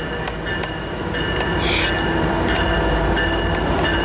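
Amtrak Pacific Surfliner passenger train, led by an EMD F59PHI diesel locomotive, pulling slowly into the station. Its low rumble grows louder as it approaches, with scattered sharp clicks from the wheels on the track.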